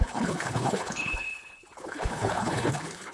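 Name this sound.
water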